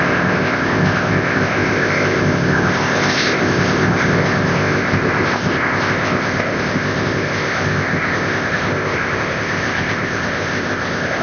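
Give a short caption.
Steady hum of small motor scooter engines mixed with wind and road rush, heard from a moving scooter riding in a close convoy of scooters.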